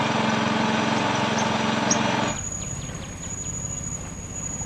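A small engine running steadily, cut off abruptly about two and a half seconds in. After that, insects chirr with one steady high tone and a few faint chirps.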